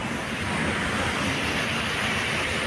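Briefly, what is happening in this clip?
Steady hiss of traffic on a rain-wet highway, with tyres running on the wet asphalt.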